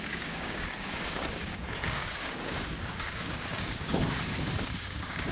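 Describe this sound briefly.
Wind rushing over the microphone of a camera worn by a skier heading down a groomed run, with the scrape of skis on packed snow underneath. The rushing swells a little at times.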